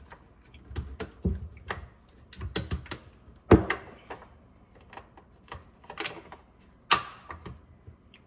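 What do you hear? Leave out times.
Plastic filter-housing wrench turning and snugging down the plastic filter housings of a reverse osmosis system: irregular clicks, taps and knocks of plastic on plastic.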